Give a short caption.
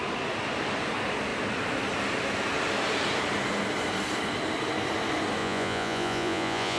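E6 series Komachi shinkansen train pulling out of the station, its cars rolling past at close range with a steady rumble of wheels on rail that slowly grows louder.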